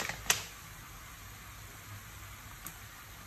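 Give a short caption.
Plastic squeeze bottle of chili sauce being handled.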